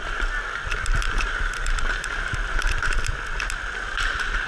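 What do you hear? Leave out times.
Inline skate wheels rolling over plastic sport-court tiles: a steady rolling whir broken by frequent irregular sharp clacks.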